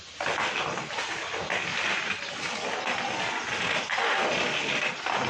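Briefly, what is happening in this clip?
Plastic wheels of children's inline skates rolling and scraping on rough concrete, with frequent sharp clacks as the skates strike down.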